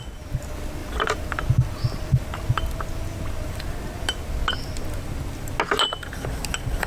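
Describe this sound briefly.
A spoon clinking against small porcelain cups as seasonings are spooned in and a dipping sauce is mixed: short, bright clinks that ring briefly, in scattered groups.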